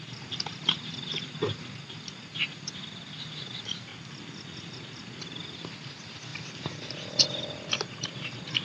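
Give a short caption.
Close-up eating sounds: chewing and lip-smacking with scattered sharp clicks as small pieces of grilled frog are picked off the bones and eaten by hand. Insects, crickets or similar, chirp steadily behind in a fast pulsing trill.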